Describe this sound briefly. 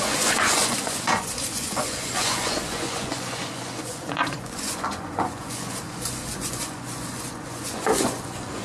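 Goat kids' small hooves tapping and rustling on a straw-bedded wooden stall floor as they step and hop about: a low background rustle broken by about five short, sharp knocks.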